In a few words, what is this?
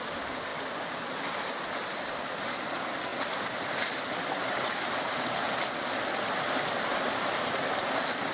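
stream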